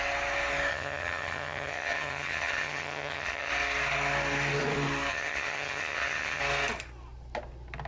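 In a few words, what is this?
stick blender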